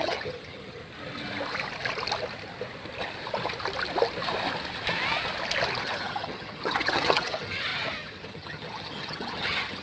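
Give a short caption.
Water splashing and sloshing unevenly as a fine mosquito net is hauled through a shallow pond and a person wades in the water.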